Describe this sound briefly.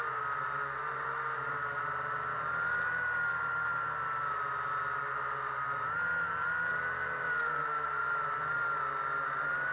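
Quadcopter's electric motors and propellers running in flight, heard close up from on board: a steady whine whose pitch wavers slightly up and down.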